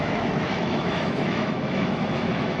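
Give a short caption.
Airbus A340-600's four Rolls-Royce Trent 500 turbofans passing overhead in a flypast.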